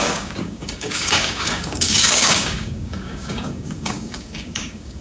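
Bicycle packaging being handled and pulled apart: a few short scraping rustles and a sharp click, the loudest rustle about two seconds in.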